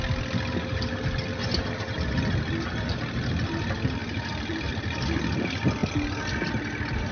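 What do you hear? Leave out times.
Massey Ferguson 35 tractor's diesel engine running as it pulls a trolley over a rough dirt track, with many small knocks and rattles.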